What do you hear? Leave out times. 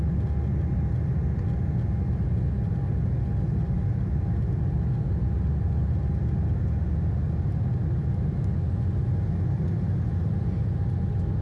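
Cabin noise inside an Embraer 175 during take-off: its GE CF34-8E turbofans at take-off thrust give a loud, steady low rumble with a faint steady whine above it, through the take-off roll and into the climb.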